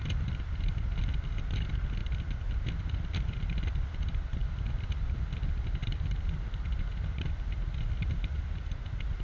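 Open-top 2004 BMW Z4 2.5i driving at speed: heavy wind buffeting on the microphone and road noise, with many small sharp clicks scattered throughout.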